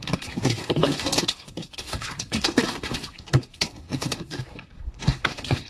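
A freshly caught long fish flapping and slapping inside a wooden boat: a rapid, irregular run of knocks and thumps that stops near the end.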